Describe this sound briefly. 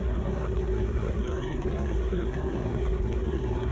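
Excavator's diesel engine running steadily.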